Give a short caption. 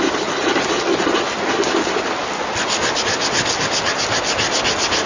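Steady rain with handwriting on paper.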